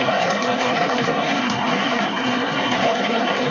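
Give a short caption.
HP 7585B pen plotter drawing small dots: its servo motors hum and whir steadily as the pen carriage and paper shuttle, over a fast, even patter of ticks from the pen dropping and lifting.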